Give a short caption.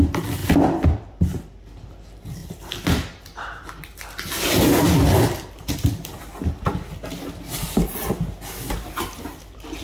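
Packing tape ripped off a cardboard box.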